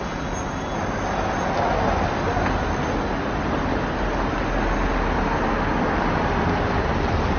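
Steady hum of city road traffic, an even rumble with no single event standing out.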